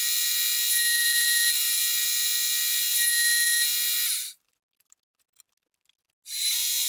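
Milling machine running an end mill through the edge of a metal plate: a steady high machine whine with the cut swelling louder twice. About halfway through it drops to silence for two seconds, then the milling resumes.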